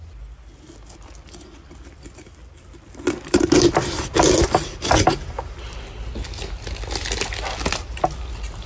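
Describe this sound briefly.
Whole roasted lamb being torn apart by hand on a wooden cutting board.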